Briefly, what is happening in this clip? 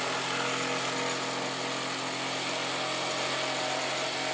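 Corded electric jigsaw cutting through a board.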